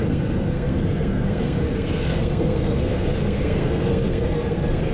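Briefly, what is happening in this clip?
Freight train wagons rolling past close by, a steady rumble of wheels on rail heard through a passenger carriage window, with a steady hum running under it.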